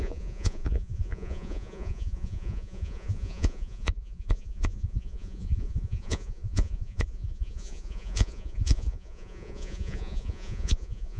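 Garlic cloves snapping off the bulb and being pressed on a wooden chopping board, about ten short sharp clicks and knocks at uneven intervals, over a steady low rumble.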